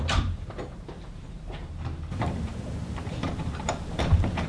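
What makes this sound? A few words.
door lock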